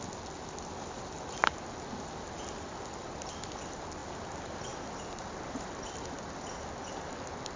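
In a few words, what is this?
ambience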